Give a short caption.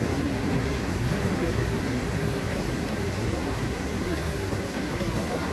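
Heavy rain falling steadily.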